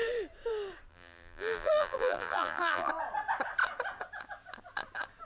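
A boy laughing hard: wavering, high-pitched laughs that turn into a long run of short, quick 'ha' pulses.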